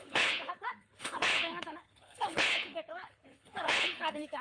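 A grass broom swung in blows, four loud swishing strikes about a second apart.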